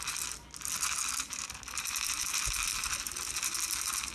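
Dry dog kibble rattling in a bowl as it is shaken, a dense run of rapid small clicks.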